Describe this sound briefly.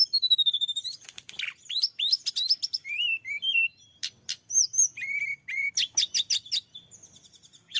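A male hill blue flycatcher (tledekan gunung) singing without let-up: a long run of fast, varied whistled phrases and rapid rolling trills, broken by short pauses.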